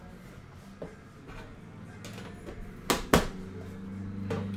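Metal trading-card tin being handled, with two sharp clicks close together about three seconds in as its lid is knocked and set back on, and a few lighter taps around them. A low steady hum comes in near the end.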